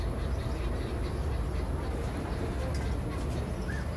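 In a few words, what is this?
bird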